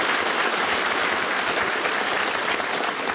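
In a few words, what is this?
audience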